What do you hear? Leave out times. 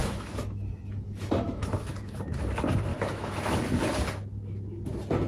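Plastic packaging rustling with scattered light knocks and clicks as the parts of a boxed double towel bar set are unpacked and handled.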